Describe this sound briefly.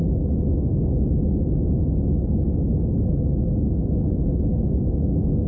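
Steady, loud in-flight cabin noise of an Airbus A321-231: the low, even rumble of its IAE V2500 turbofan engines and the rush of air over the fuselage, heard through the cabin wall, with a faint steady hum running through it.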